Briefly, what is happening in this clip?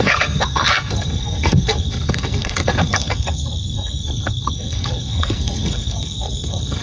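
Backyard chickens clucking and squawking as a Barred Plymouth Rock rooster chases the hens.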